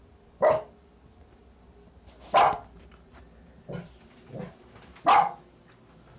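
Small terrier-type dog barking: three loud single barks about two seconds apart, with two softer barks between the second and third.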